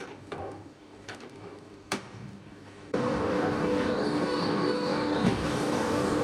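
Sharp clicks and knocks of hands working a screen-printing press. Then, suddenly louder, a semi-automatic screen-printing press runs with a steady hum. Its squeegee carriage drive whines up and then down in pitch once as it makes a print stroke, with a knock near the end of the stroke.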